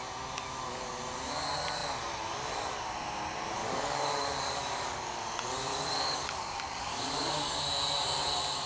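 Syma X8W quadcopter's four motors and propellers buzzing in flight, their pitch rising and falling about once a second as the throttle is worked while it is brought down toward a landing.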